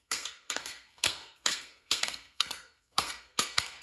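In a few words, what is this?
tap shoes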